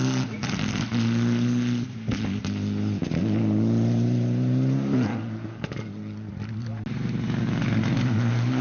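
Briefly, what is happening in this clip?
Turbocharged four-cylinder rally cars, Mitsubishi Lancer Evolutions among them, driven flat out along a dirt stage. The engines rev up through the gears again and again, with the pitch dropping back at each shift and the sound easing between cars.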